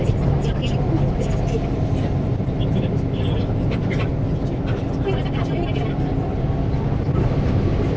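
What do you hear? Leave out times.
Keihan 8000 series electric train running, played back sped up.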